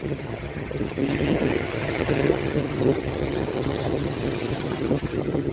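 Atlantic Ocean surf breaking and foaming over rocks. A wash of hiss swells about half a second in and fades near the end. Wind buffets the microphone throughout.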